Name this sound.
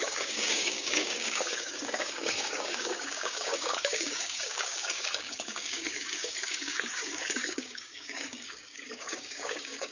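hose water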